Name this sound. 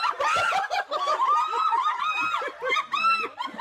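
laughter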